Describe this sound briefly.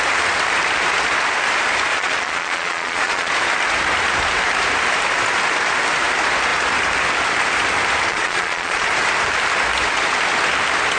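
Large concert-hall audience applauding.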